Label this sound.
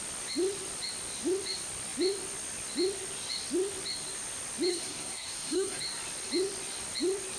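animal call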